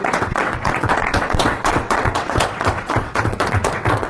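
A small group of people applauding, with many overlapping handclaps.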